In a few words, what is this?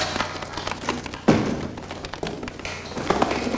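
tapping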